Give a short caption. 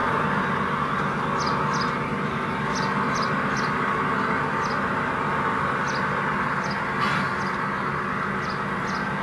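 Piko BR 218 garden-railway diesel locomotive model and its track-construction train running, a steady hum that slowly fades as the train moves away.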